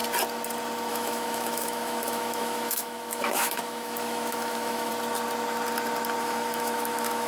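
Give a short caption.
A wrench and small metal parts working loose the bolts on a heater core's valve and tube fittings.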